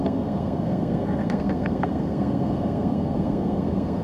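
Steady road and engine noise heard inside a moving taxi's cabin, with a few faint clicks.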